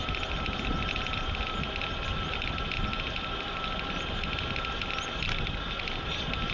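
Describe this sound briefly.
Wind buffeting a helmet or handlebar camera microphone over the rumble of bicycle tyres on a paved path, with a steady faint whine underneath.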